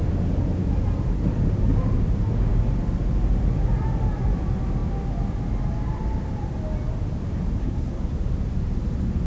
Berlin: Vermessungspunkt Friedel- / Pflügerstraße - Klangvermessung Kreuzkölln ::: 29.12.2010 ::: 16:37
29 December, ~17:00